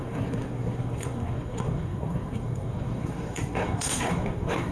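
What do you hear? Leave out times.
Close-miked chewing and mouth sounds of someone eating seafood curry rice and kimchi: faint.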